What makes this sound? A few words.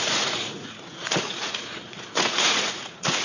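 pickaxe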